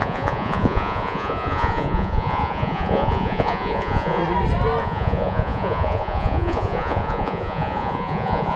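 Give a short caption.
Many overlapping voices of players and spectators calling out and chattering across a softball field, none of it clear speech.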